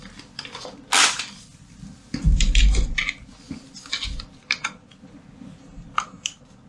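Scattered clicks and taps of a computer mouse and keyboard: a louder knock about half a second in, a short rustle, then several single sharp clicks.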